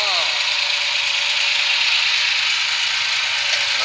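Tractor engine running steadily as the tractor works through mud, an even hum with no revving or knocks.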